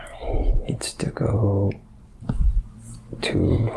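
A man speaking softly and haltingly, close to a whisper, in two or three breathy spurts, with small mouth clicks between them.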